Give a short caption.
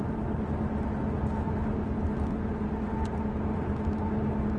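Steady road noise inside the cab of a 2005 Ford Explorer Sport Trac at highway speed on a wet road: tyre hiss and rumble with a steady drone from the drivetrain.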